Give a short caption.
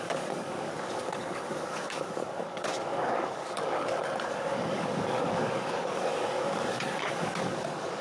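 Skateboard wheels rolling steadily over concrete, with sharp clacks of the board striking the ground as tricks are popped and landed, about half a dozen times.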